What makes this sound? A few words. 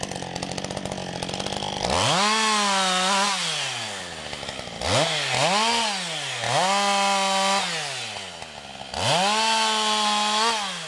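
chainsaw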